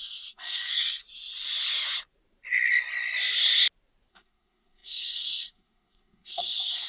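Barn owls giving a series of about six harsh, hissing screech calls, each half a second to a second long, the fourth, about two seconds in, the loudest.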